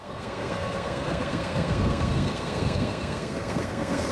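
A sailboat's inboard engine running steadily as the boat motors out of its slip, with a low hum and wind rumbling on the microphone.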